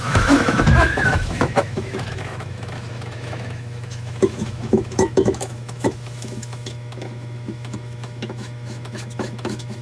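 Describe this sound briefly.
Hands rubbing and scraping around the drain rim of a stainless-steel sink, cleaning it, with scattered small knocks and clicks over a steady low hum.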